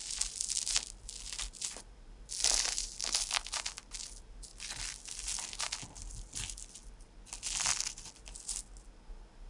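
Chopsticks pressing into and tearing through an airy soufflé omelette, a soft crackling and rustling as the foamed egg splits, coming in four bouts.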